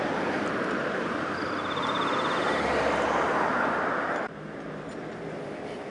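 Car traffic passing on the road alongside, a rushing tyre-and-engine noise that builds to its loudest about three and a half seconds in, then cuts off suddenly to quieter street ambience. A short high trill sounds briefly about one and a half seconds in.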